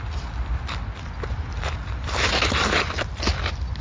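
Footsteps and shuffling on dry, gritty dirt, with a louder stretch of scuffing and a couple of sharp clicks about two and a half seconds in, over a steady low rumble.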